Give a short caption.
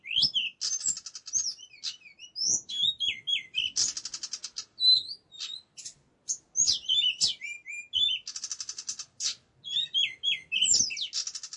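Male pied bushchat singing at length: quick phrases of rapid up-and-down whistled notes, broken by harsh scratchy passages and short pauses.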